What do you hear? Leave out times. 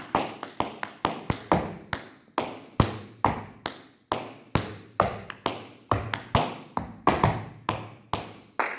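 Tap shoes striking a wooden floor in a fast tap-dance combination.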